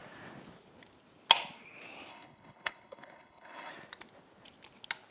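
Light metal clicks and taps as an aluminium big bore cylinder is eased by hand over the piston rings and down the cylinder studs of a Honda Grom engine. The sharpest click comes about one and a half seconds in, another near three seconds, and a few small ticks near the end.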